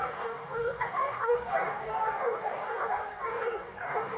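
A pack of hunting hounds giving tongue together, many overlapping yelping and baying calls without a break: the cry of hounds working a trail.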